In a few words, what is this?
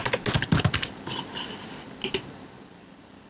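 keyboard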